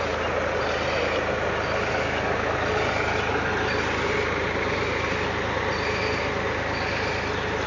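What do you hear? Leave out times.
Tractor diesel engine running steadily under load, driving a tubewell pump by a flat belt off its rear tyre, with water gushing from the pump's outlet pipe into the tank.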